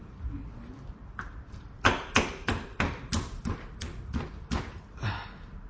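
The greased front axle of a Hawk 250 dirt bike being knocked through the wheel hub and fork by hand: about ten sharp, evenly spaced knocks, about three a second, starting about one and a half seconds in.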